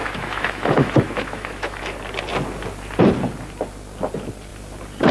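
Footsteps clicking on a hard street and a car door being handled, with two heavier thunks near the middle and near the end as the door of a vintage convertible is shut.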